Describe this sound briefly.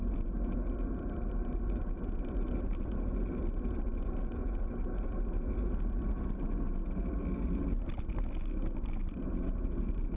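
Steady, loud wind rush on the microphone of a handlebar-mounted camera during a fast bicycle descent, mixed with tyre noise on asphalt and a few short clicks from road bumps.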